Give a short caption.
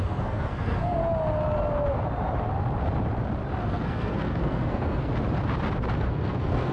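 TVS Ntorq 125 Race XP scooter's single-cylinder engine running steadily at full cruising speed, around 90 km/h, under heavy wind rush buffeting the microphone.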